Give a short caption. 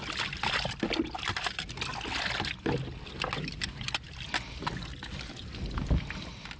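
Irregular knocks and clatter on a small moored fishing boat, with water trickling and sloshing.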